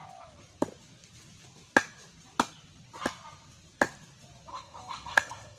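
Machete chopping gayam (Tahitian chestnut) fruits on a wooden block: six sharp chops at uneven intervals.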